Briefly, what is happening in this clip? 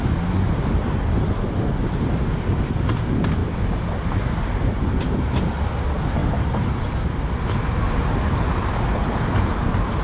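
Steady wind rush and rumble on a helmet-mounted camera's microphone while cycling, mixed with road traffic noise.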